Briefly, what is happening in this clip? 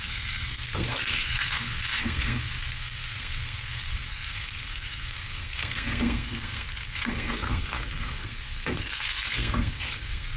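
Fried rice with boerewors sausage, jalapeños and onion sizzling in a hot pan while a spatula tosses and scrapes it, with frequent irregular scrapes over a steady hiss.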